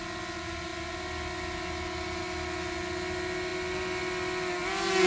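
DJI Mini 2 SE quadcopter's propellers whining with a steady pitch. Near the end the whine grows sharply louder and wavers as the drone passes close.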